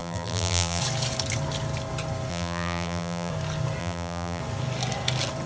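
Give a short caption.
Soaked basmati rice poured from a bowl into a steel pot of boiling meat stock, splashing and bubbling in a few surges, over a steady low hum.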